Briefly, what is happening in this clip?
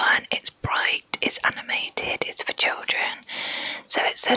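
A woman whispering close into a small clip-on microphone, talking steadily with a few short pauses.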